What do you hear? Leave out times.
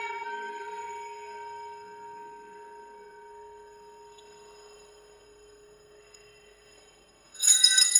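Altar bells marking the elevation of the chalice at the consecration.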